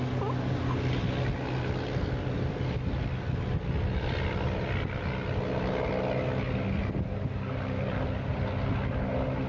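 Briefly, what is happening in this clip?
Cessna 206's six-cylinder piston engine and propeller at full takeoff power, growing louder as the plane approaches.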